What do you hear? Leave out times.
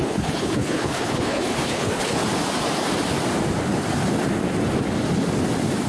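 Ocean surf washing in, with wind blowing on the microphone: a steady, unbroken rushing noise.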